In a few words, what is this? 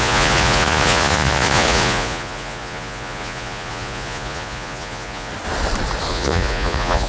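noise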